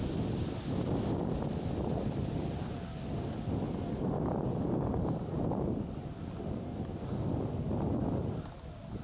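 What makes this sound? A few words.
wind noise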